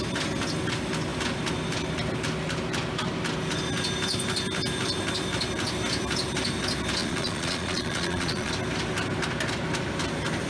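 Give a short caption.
1943 Arter A3-16 rotary surface grinder running and grinding parts: the 16-inch wheel works the parts on the rotating magnetic chuck under flood coolant, making a steady machine hum with a hiss and fine rapid ticking.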